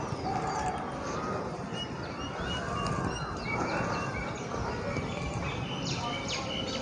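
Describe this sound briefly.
Birds chirping and calling in short, scattered phrases over a steady low background rumble.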